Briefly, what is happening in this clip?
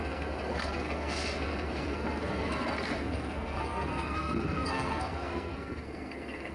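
Romanian 060-DA diesel-electric locomotive with a Sulzer engine running light at slow speed over points: a steady low engine drone.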